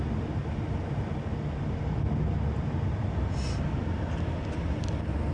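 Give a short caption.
Steady low rumble of road and engine noise inside a Lexus sedan's cabin while it drives.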